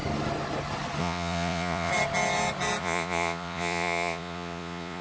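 Truck air horn sounding in several short toots and then one longer blast, over the steady running of a heavy truck engine.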